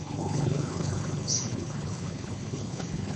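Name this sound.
bird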